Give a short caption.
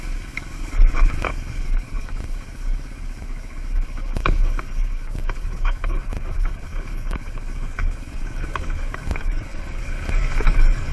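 Dual-sport motorcycle running at low speed over rough ground, heard from a helmet-mounted camera, with a heavy low rumble on the microphone. Scattered sharp knocks from bumps.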